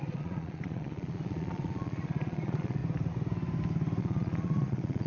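Small motorcycle engine running steadily at low speed, a fast, even throb of firing pulses that grows gradually louder.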